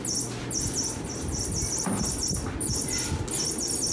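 Insects chirping in a steady rhythm of about three high-pitched chirps a second, with a single soft thump about two seconds in.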